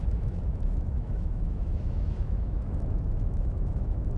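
A steady, loud, low rumbling noise with no distinct bangs or pitched tones.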